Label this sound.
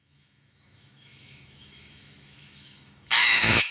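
parrot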